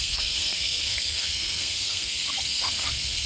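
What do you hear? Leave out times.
Grass being cut and pulled by hand: faint rustling.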